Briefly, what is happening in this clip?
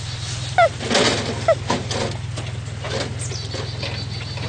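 English Angora rabbit doe squeaking in short, high chirps.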